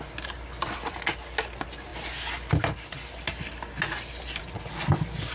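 Hands handling a CD album's paper and card inserts and photocards: a string of light taps and clicks with soft rustling, and a few sharper knocks, the loudest about three seconds in and just before the end.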